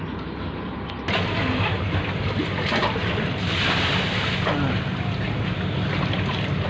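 Steady low hum of a boat engine running. About one and a half seconds in it gets louder, with open-air wind noise and a few light knocks.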